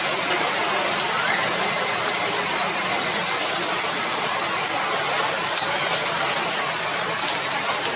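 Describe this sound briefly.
Outdoor forest ambience.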